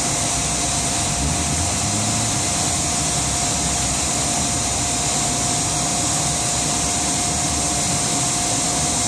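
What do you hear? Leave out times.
Gas turbine engine of a Rover Jet 1 recreation running.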